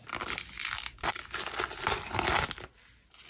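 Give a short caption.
Thin dried films of clear glitter slime being peeled off plastic, metal and glass containers with tweezers.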